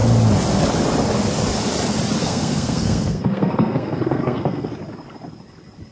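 A motor engine running with a broad, steady noise that fades away over the second half. A faint, steady high insect trill carries on underneath.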